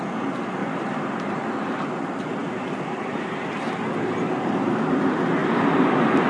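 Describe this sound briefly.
Road vehicles passing on a two-lane country road.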